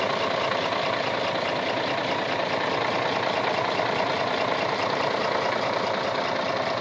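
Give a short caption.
Scania 111 truck's turbocharged 11-litre six-cylinder diesel engine running steadily, with no revving.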